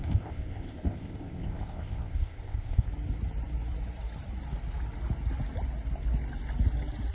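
Water rushing and splashing along the hull of a folding kayak sailing downwind, with wind buffeting the microphone.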